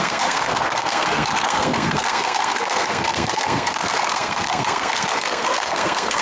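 Hooves of several mounted police horses trotting on an asphalt street, many overlapping clip-clop strikes in a dense, irregular clatter.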